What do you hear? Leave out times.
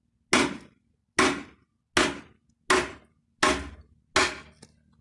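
Sledgehammer blows breaking the cast-iron end cover off a large old electric motor.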